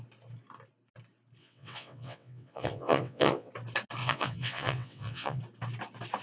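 Paper rustling and crinkling as bid documents are unfolded and shuffled by hand, faint at first and louder and busier from about two and a half seconds in, over a low hum that pulses about three times a second.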